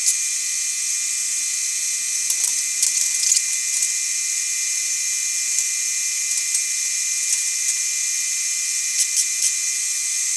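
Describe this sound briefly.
MIG welder laying short tack welds on expanded steel mesh: brief crackling spits at irregular intervals, heard over a steady high hiss.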